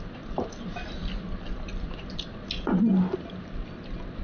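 Close-up eating sounds: small wet clicks and smacks of chewing and of fingers picking through rice and chicken on a plate, with a brief vocal murmur about three seconds in.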